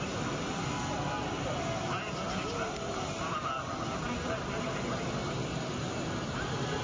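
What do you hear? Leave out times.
Twin-engine turboprop airplane flying by overhead, its engine and propeller noise a steady drone, with people talking over it.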